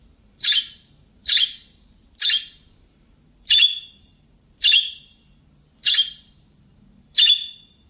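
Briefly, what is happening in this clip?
A recorded bird call played back on a phone.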